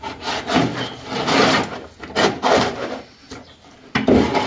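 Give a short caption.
Wet plaster being mixed and scooped in a plastic basin with a trowel and bare hands: irregular scraping and rubbing strokes, with a few louder slaps and knocks.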